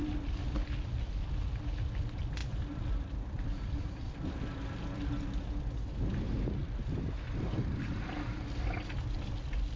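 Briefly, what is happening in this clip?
Steady low rumble of wind and road noise on a GoPro carried on a moving bicycle, with vehicle traffic running alongside.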